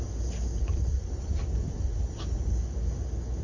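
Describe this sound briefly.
Outdoor ambience: an uneven low rumble, like wind on the microphone, under a steady high hiss, with a few faint clicks.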